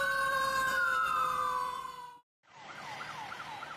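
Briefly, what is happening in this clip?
Fire apparatus sirens in several cuts. First a single wail siren rises and falls slowly.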